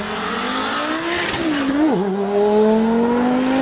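Audi S2 coupé's turbocharged five-cylinder engine accelerating hard past and away, with one upshift about two seconds in: the pitch climbs, dips, then climbs again.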